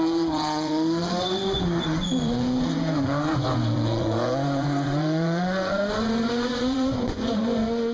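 Rally car engines revving hard out of a tarmac hairpin: the note drops, then climbs steadily as a car accelerates away, with one sharp crack about seven seconds in. The sound cuts off abruptly after about nine seconds.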